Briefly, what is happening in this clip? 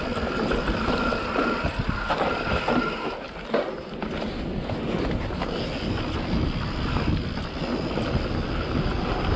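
YT Capra full-suspension mountain bike descending a dirt trail: a steady rush of tyres on dirt with constant rattling from the bike, and sharper knocks as it hits bumps.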